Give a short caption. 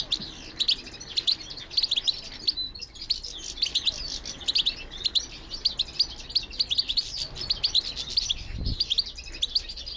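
European goldfinch singing: a fast, continuous twittering of rapid high chirps and trills.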